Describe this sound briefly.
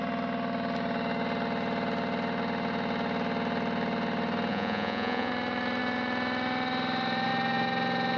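Modified Miele W1 toy washing machine spinning its drum, its motor giving a steady whine.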